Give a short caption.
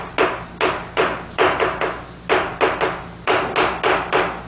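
Chalk writing on a chalkboard.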